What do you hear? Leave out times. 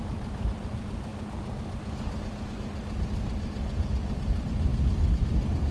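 Steady low rumble of road traffic waiting at closed bridge barriers, with a constant low hum underneath.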